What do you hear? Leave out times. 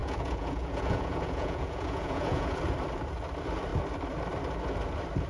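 Heavy storm rain pouring down as a dense, steady patter of drops, with a constant low rumble underneath.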